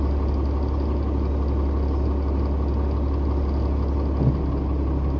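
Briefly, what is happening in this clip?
Cummins ISL9 inline-six diesel of a New Flyer Xcelsior XD40 city bus idling steadily.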